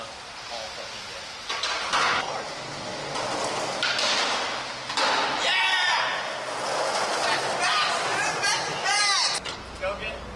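Wordless vocal noises from people, short rising-and-falling squeals and whoops, mixed with a few sharp knocks.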